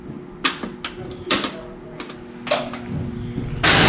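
Sharp metallic clicks and knocks in a steel ship's compartment, about a second apart, from handling metal fittings and moving about, then a louder clatter near the end. A faint steady hum runs underneath.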